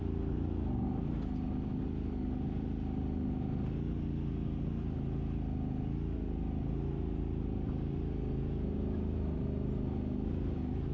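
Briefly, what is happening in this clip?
Side-by-side UTV engine running steadily under way, its pitch dipping and rising slightly a few times as the throttle changes.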